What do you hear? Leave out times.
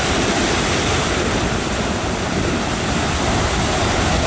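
Mediterranean surf breaking in the shallows and washing up a sandy beach.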